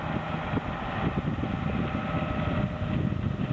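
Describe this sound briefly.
New Holland tractor running steadily under load while pulling a Monosem eight-row maize planter.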